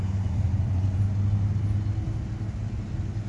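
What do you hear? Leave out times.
Cars and trucks driving slowly past one after another, with a steady low engine rumble throughout.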